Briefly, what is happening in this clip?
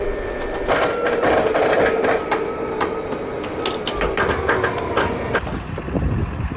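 Wrecked Land Rover Discovery being winched up a tilt-deck car trailer: a steady motor whine under many sharp clanks and knocks of metal.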